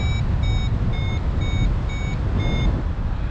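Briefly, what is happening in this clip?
Paragliding variometer beeping in short repeated tones that step up and down in pitch, the sound of the instrument signalling climbing air, over a steady rush of wind on the microphone that swells in a few gusts.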